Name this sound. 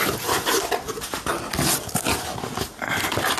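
packaging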